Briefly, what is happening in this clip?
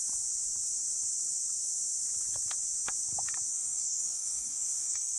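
Steady, loud high-pitched shrill of a daytime insect chorus in tropical bush, unbroken throughout.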